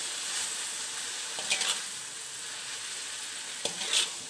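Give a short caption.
Papaya shoots frying in oil in a steel wok, sizzling steadily.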